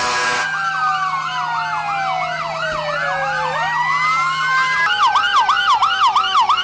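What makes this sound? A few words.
fire truck siren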